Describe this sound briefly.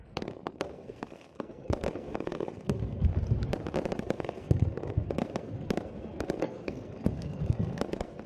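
Hestia Royal Time 146-shot firework cake firing: a dense, continuous run of sharp cracks and crackling pops from the bursting shells.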